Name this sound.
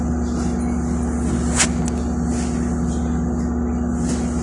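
bedding rustle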